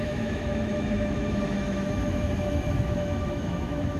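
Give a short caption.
Electric Intercity 2 train with its Bombardier TRAXX electric locomotive passing close by: a steady rumble of wheels on rail with a whine of several steady tones on top.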